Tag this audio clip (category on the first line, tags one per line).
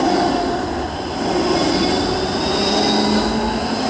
Sound effects > Vehicles
motor
tram